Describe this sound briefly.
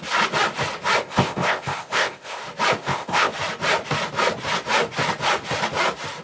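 Handsaw cutting through a cedar board of an old patio table, in quick, steady back-and-forth strokes with a few brief pauses.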